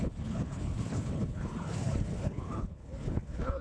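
Go-kart engines running as the karts drive past, mixed with wind rumbling on the microphone.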